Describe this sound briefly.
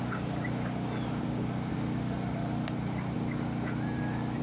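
A motor running steadily with an even low hum, consistent with the drive of a lure coursing machine.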